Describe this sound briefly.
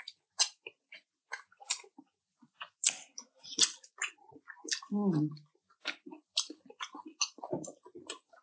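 Close-up chewing of fried chicken: wet smacks, clicks and bites in a quick, irregular run.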